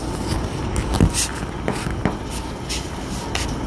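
Phone microphone handling noise, rubbing with a sharp click about half a second in and a smaller click a second later, over a steady low background of the storm.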